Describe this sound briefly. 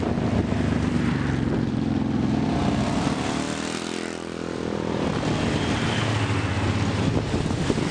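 A procession of motorcycles riding past one after another, engines rising and falling in pitch as each goes by, over a steady hiss of tyres on a wet road.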